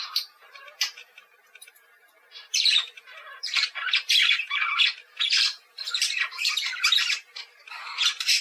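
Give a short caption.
Male budgerigar warbling and chattering.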